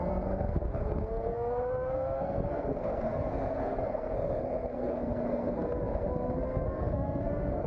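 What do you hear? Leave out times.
Motorcycle engine and exhaust idling steadily at a stop.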